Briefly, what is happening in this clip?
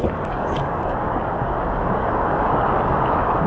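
Scalding geothermal hot spring bubbling and steaming: a steady gurgling rush of boiling water.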